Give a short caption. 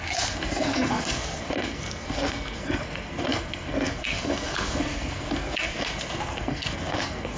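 Close-miked mouth sounds of someone biting and chewing sea cucumber dipped in chili oil.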